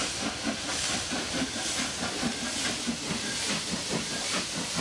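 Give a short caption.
Two Sri Lanka Railways steam locomotives, B1D 340 and B2B 213, working hard uphill as they pass, with rapid exhaust beats and hissing steam. The wagons follow, rolling by with clickety-clack over the rail joints.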